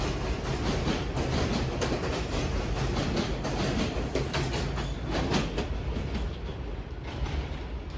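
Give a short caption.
New York City subway train running by, its wheels clacking over rail joints in a long run of sharp clicks over a steady rumble.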